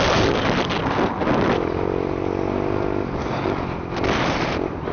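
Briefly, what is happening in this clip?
Four-stroke single-cylinder pit bike engine with an FMF exhaust, revving up and falling back over and over as the rider works the throttle through a lap of a dirt track, with wind noise on the helmet-mounted microphone.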